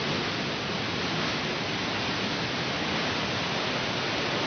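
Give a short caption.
Waterfall.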